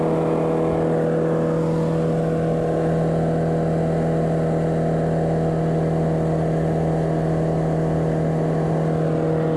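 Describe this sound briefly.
Van's RV-7A light aircraft's piston engine and propeller running steadily in flight, heard from inside the cockpit as a constant, even-pitched drone.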